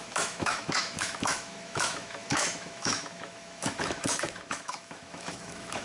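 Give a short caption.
Slime being stretched, folded and pressed by hand, giving sharp pops and clicks as trapped air bursts out.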